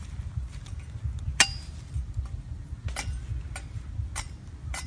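Machete blade knocking and chopping on a thin bamboo stick as it is cut and shaped. One sharp knock with a brief metallic ring comes about one and a half seconds in, then a run of knocks about two a second from about three seconds in.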